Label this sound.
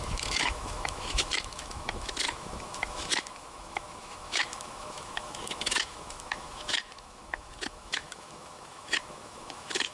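wood carving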